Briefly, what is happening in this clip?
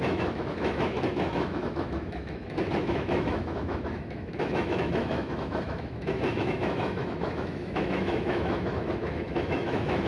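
A Norfolk Southern freight train's covered hoppers and tank cars rolling past close by, steel wheels clacking over the rail joints in a steady rhythm.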